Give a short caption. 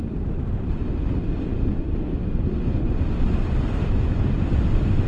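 Wind rushing over the camera microphone in paraglider flight.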